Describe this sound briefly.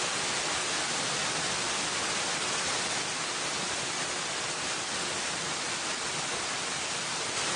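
Steady rushing hiss of a waterfall falling onto rock and into a pool, with no lulls or pauses.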